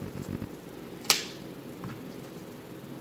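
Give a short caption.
Cooked crab leg shells cracking and snapping as gloved hands break them apart.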